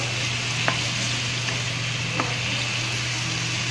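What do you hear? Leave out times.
Chicken pieces frying in soy sauce in a nonstick pan, sizzling steadily while a spatula stirs them. The spatula knocks sharply against the pan a few times.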